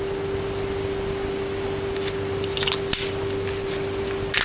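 Plastic clicks as a Fizik saddle pak's clip is pressed into its mount under the rear of a Fizik saddle: a few light taps, then one sharp click about three seconds in and another about four and a half seconds in.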